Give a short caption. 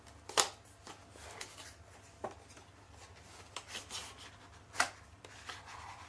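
Hands handling a cardboard Fitbit Inspire HR box and its inner tray: scattered taps and clicks as the box is turned, opened and set down.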